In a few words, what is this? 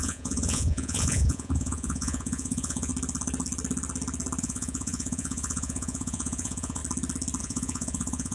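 motorcycle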